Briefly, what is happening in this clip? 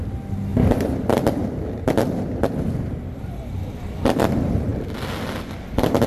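Aerial fireworks shells bursting overhead.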